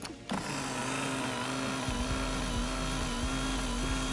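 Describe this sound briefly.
Electric power seat motor running the seat track, worked from the seat switch: a few short jogs.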